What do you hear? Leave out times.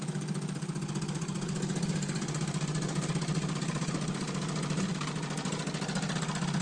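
1972 Johnson 25 hp two-cylinder two-stroke outboard running steadily at low speed in a water-filled test barrel, its propeller churning the water.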